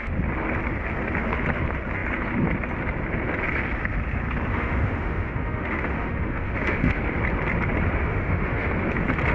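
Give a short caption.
Riding noise of a Rocky Mountain Thunderbolt mountain bike on a dirt trail: tyres rolling and rumbling over the ground, with wind buffeting the camera microphone in a steady, dull roar.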